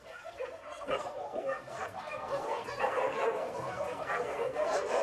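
Many dogs barking and yelping at once in a dense, overlapping chorus, growing louder over the first couple of seconds and then holding steady.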